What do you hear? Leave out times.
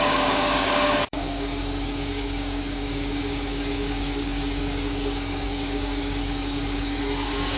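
Studer S25 CNC grinding machine running with a steady mechanical hum.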